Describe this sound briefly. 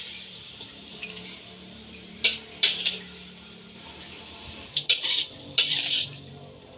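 Metal spatula scraping and clanking against a metal wok as cooked green beans are scooped out for serving. The strokes are short and irregular.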